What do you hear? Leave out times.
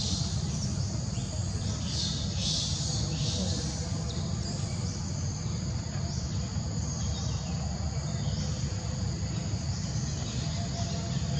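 Outdoor ambience of insects droning and birds chirping over a steady low rumble.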